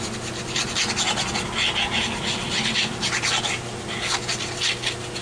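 Fine-tip liquid glue bottle's nozzle dragging across the back of a paper circle as glue is squeezed out: faint, irregular scratchy strokes.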